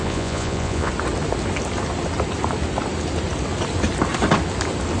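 Stew simmering in a metal pan, a steady bubbling with small scattered pops. One sharp clink of utensils stands out about four and a half seconds in.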